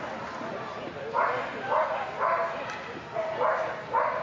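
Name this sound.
dog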